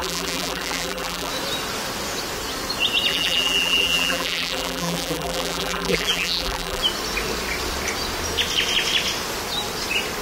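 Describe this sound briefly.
Honey bees buzzing steadily around an open hive while a frame covered in bees is held up over it. Short high chirps sound now and then above the buzz.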